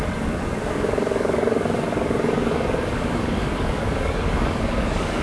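Steady rumble of a jet airliner's engines, with a low hum that is a little stronger in the middle.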